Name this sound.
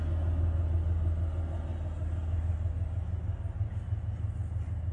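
diesel locomotive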